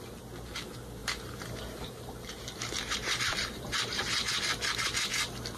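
Candy packaging being handled: a fast run of scratchy rustles and rattles, several a second, starting about two and a half seconds in.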